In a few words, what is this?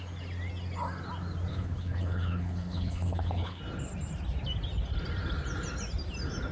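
birds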